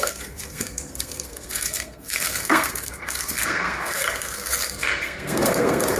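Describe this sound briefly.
Candy wrappers crinkling and wrapped sweets clicking against a ceramic dish as they are set out by hand, with a few sharp clicks.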